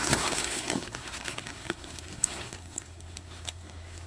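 A hand rummaging inside a handbag: rustling of the bag and its contents, loudest in the first second, then fainter with scattered small clicks.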